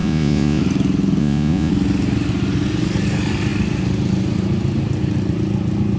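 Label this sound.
level crossing alarm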